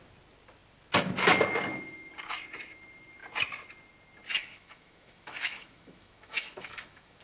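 Mechanical cash register being rung up: a string of key and lever clunks about once a second, with its bell ringing about one and a half seconds in and dying away over a few seconds.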